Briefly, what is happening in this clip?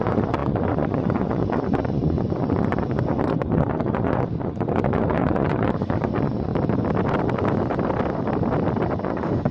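Wind rushing over the microphone of a camera moving at cycling speed alongside road cyclists: a loud, steady buffeting noise.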